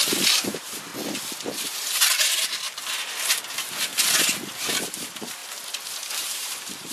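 Irregular rustling and crinkling, in several short bursts with light knocks, as foil bubble insulation (Thermowrap) is handled and pressed into place under a van's metal roof.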